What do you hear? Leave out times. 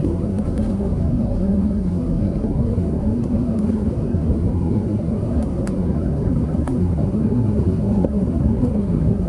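Inside the cabin of a moving coach: the steady low drone of its engine and road noise.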